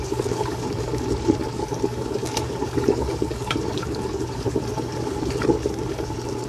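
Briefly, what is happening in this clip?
Water at a rolling boil in a large stainless steel stockpot, bubbling steadily.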